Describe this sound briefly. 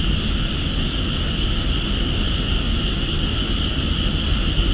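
Steady night chorus of frogs and insects from nearby rice paddies, holding several constant high pitches, over a low background rumble.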